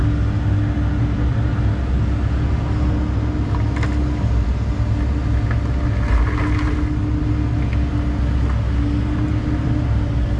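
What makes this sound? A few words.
excavator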